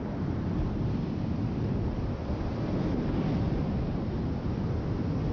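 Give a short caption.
Whitewater rapids rushing and splashing around a kayak, the river at about 600 cfs, with water spray and wind buffeting the camera's microphone.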